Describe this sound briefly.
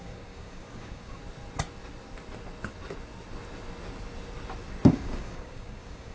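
Wet squishing of food being handled.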